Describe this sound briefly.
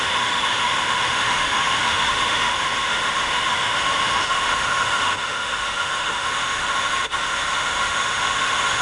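Fuel injectors on a 1997 Nissan Altima's 2.4-litre four-cylinder clicking, heard through a mechanic's stethoscope while the engine idles rough with a cylinder 4 misfire.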